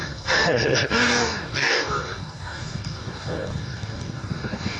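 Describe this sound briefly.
A man's voice in a few short, indistinct bursts over a steady low rumble of wind and road noise from riding a bicycle.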